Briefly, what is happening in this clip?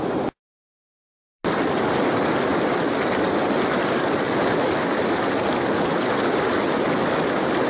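Shallow river water flowing fast over stones: a steady, even rush.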